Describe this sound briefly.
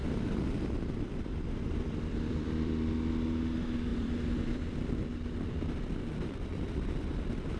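BMW R1250 GS boxer-twin engine under way.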